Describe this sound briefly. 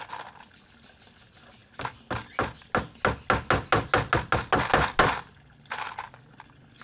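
Hammer driving nails into pallet-wood deck boards.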